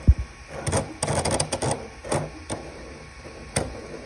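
Polar 3D printer converted from an Ender 2 Pro, its spinning bed swung violently back and forth: a low thump, then irregular bursts of rattling and grinding. The sound comes from the sudden accelerations near the centre of the print, which make the belt grind.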